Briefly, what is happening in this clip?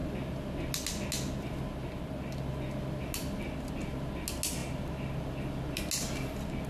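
A Pro'sKit crimping tool clicking and clacking as insulated terminals are crimped onto wires.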